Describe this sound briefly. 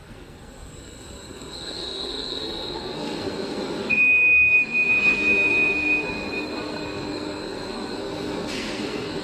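Motorised mobile pallet racks rolling along their floor rails.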